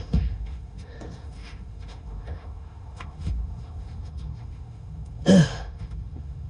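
Scattered small knocks and clicks of hands handling things at the rafters, over a low rumble, with one short, loud, breathy sound from the worker about five and a half seconds in.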